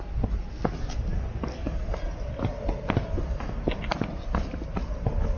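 Hikers' footsteps on a rocky, gritty trail: irregular steps and scuffs.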